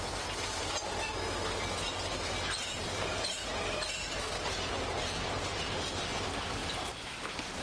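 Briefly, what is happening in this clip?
A freight train's cars rolling past with a steady low rumble and wheel clickety-clack. Over it.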